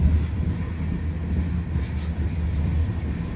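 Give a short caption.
Freight train of oil tank cars rolling past: a steady low rumble of wheels on rail.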